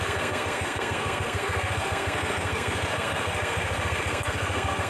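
Freshly rebuilt Honda Dio scooter's single-cylinder four-stroke engine idling with a steady, even beat, running smoothly on its first start after the rebuild, with a light click about four seconds in.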